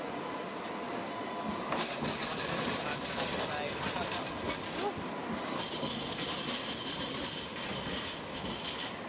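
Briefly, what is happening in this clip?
Sydney Light Rail trams rolling through a street junction on embedded track.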